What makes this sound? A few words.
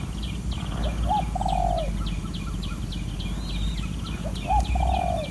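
dove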